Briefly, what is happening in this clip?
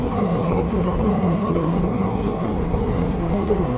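Two-stroke snowmobile engine running at speed under a loud rush of wind and track noise.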